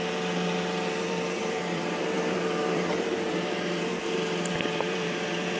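Roomba i4 robot vacuum running with a steady hum from its vacuum motor and brushes, while it is still cleaning. A couple of light clicks come about five seconds in.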